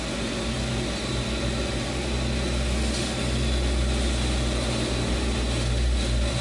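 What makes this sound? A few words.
hum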